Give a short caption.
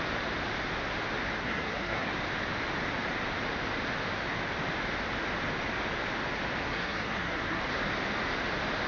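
Steady rushing hiss of wind over the onboard camera's microphone on an RC glider in flight, even in level throughout.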